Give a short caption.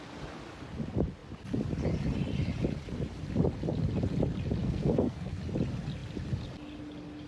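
Outdoor ambience.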